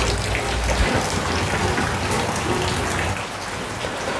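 Room tone: a steady, faint hiss with light crackle and a little low rumble in the first second.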